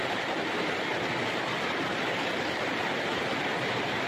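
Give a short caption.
A fast-flowing river rushing over rocks: a loud, even rush of water with no breaks.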